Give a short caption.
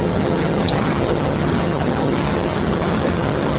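Fast mountain river rapids rushing over boulders: a steady whitewater rush.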